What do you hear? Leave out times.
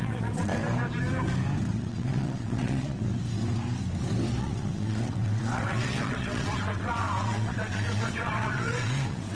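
Several stock-car engines running loudly around a dirt track, a continuous low drone with rising and falling revs, over voices from the crowd close by.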